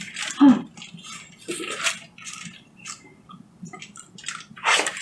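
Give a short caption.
Someone eating braised pork ribs close to the microphone: wet chewing and smacking, with the meat being torn apart by hand. The sound is a run of irregular small smacks and clicks.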